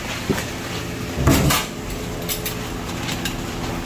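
Spoon scraping and knocking against a cooking pot as chicken is stirred while it browns in caramelised sugar, over a steady hiss; a few light clicks, with the loudest scrape about one and a half seconds in.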